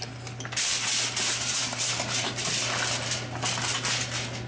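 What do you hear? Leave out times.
Aluminum foil being folded and crumpled by hand, a dense continuous crinkling with a few short pauses, over a steady low hum.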